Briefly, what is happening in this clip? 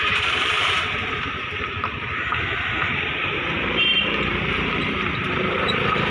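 An engine running steadily.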